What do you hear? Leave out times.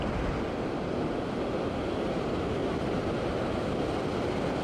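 Ocean surf on a sandy beach: shallow foam washing in and draining back over the sand, with waves breaking offshore.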